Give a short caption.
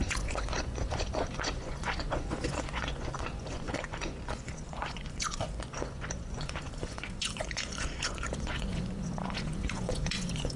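A person chewing and biting crispy fried chicken and rice, with irregular crunches and small wet mouth clicks.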